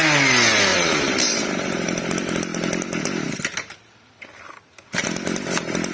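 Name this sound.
brush cutter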